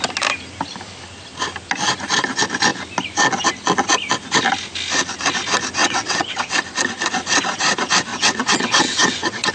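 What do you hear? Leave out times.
Spokeshave shaving down a wooden hammer handle held in a shaving horse.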